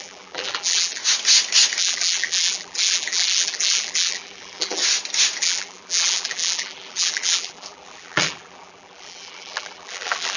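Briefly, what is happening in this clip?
Paper backing being peeled slowly off a large vinyl decal and rubbed down, a soft rustling.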